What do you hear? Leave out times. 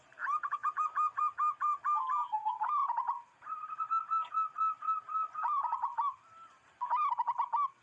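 Local-strain zebra dove (perkutut) singing.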